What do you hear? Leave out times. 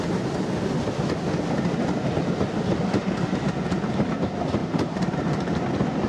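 GWR Manor class 4-6-0 steam locomotive No. 7822 'Foxcote Manor' running past with its train, wheels clattering over the rails.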